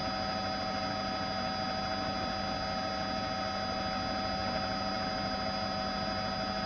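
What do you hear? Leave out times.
Steady, unchanging drone of a news helicopter heard from inside the aircraft: turbine and rotor noise with several constant whining tones over a hiss.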